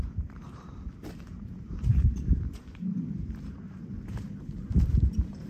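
Footsteps of a person walking across rough yard ground and grass while carrying the camera: irregular low thumps and scuffs, uneven in spacing.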